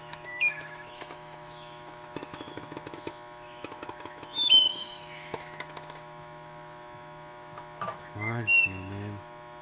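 Runs of quick taps on an aluminium soda can, an ASMR trigger, over a steady low hum, with a few brief high chirps and a short hummed voice sound near the end.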